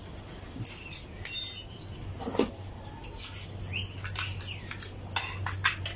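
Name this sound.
hand tool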